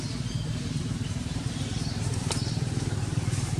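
A steady low engine drone, with one faint click a little over halfway through.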